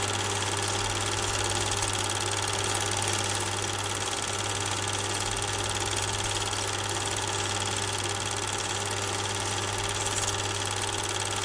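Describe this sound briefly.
A steady mechanical drone from a running motor or engine.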